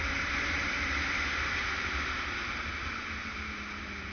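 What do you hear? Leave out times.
Motorcycle engine heard from on board while riding, its note rising and falling as the throttle is opened and eased. A heavy rush of wind on the microphone runs under it.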